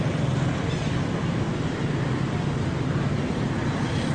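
Steady outdoor background noise with a continuous low drone, no distinct events.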